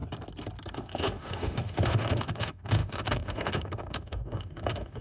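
Rapid small clicks and rattles of a cargo hook and its bolt being handled and pushed into the mounting hole in a car's plastic cargo-area trim panel, with a few sharper knocks about two and three seconds in.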